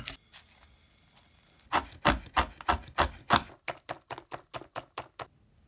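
A whisk stirring egg yolks in a glass bowl for about a second, then a knife chopping chocolate on a wooden cutting board: heavy chops about three a second, followed by a run of quicker, lighter strokes.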